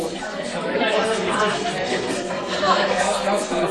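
Many people talking at once in groups around tables: a steady hubbub of overlapping conversations in a large room.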